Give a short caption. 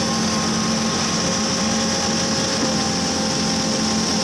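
An 80x100 horizontal directional drilling rig running.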